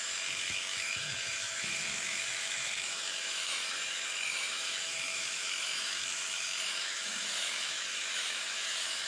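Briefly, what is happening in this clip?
Corded electric livestock clippers running steadily as they trim the hair of a cow's tail switch: a high buzz over a steady hum.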